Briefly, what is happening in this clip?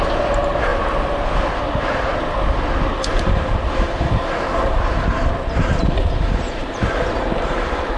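Wind rumbling on the microphone and a steady tyre hum from a bicycle ridden fast on a paved path.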